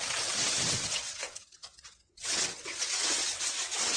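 Thin plastic shopping bags rustling and crinkling as packs of meat are handled inside them, in two stretches with a brief pause about two seconds in.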